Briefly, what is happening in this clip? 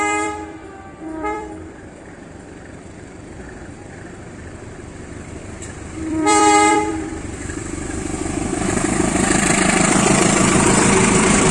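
KAI CC 203 diesel locomotive hauling a passenger train sounds its horn.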